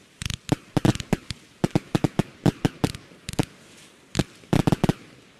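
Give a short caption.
Nydia 16-shot consumer fireworks battery firing.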